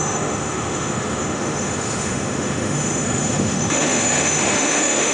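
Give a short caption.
Airbus A380's Rolls-Royce Trent 900 jet engines running at low thrust as it taxis.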